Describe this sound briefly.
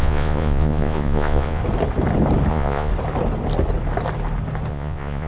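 Jeep Wrangler TJ driving over a rocky dirt track: steady engine and tyre rumble with stones crunching and knocking under the tyres, and wind on the microphone.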